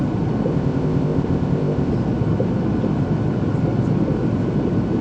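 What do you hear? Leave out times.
Steady running noise inside the cabin of an E2-series Shinkansen travelling at speed.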